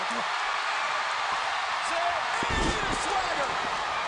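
Arena crowd noise, with one heavy deep thump about three seconds in as a wrestler is dropped from a fireman's carry and slammed flat onto the wrestling ring's canvas.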